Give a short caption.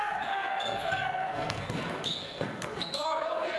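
Basketball bouncing on a hardwood gym floor during play, under steady calling and shouting from spectators and cheerleaders, echoing in the gym.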